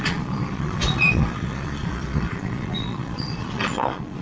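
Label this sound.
screwdriver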